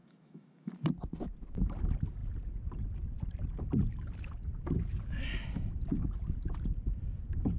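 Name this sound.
wind noise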